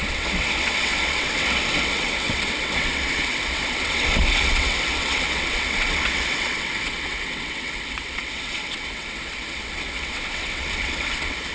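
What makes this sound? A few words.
whitewater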